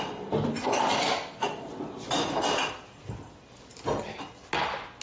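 Kitchen dishes and utensils clattering: a few sudden knocks and clinks of bowls and cutlery being handled.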